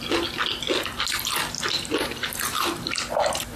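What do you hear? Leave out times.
Close-miked eating: a steady run of bites and chewing with crunchy, wet mouth sounds.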